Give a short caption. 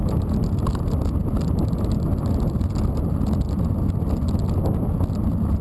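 Mountain bike rolling along a gravel road: a steady low rumble of tyres on the loose surface, with scattered light rattles and ticks from the bike.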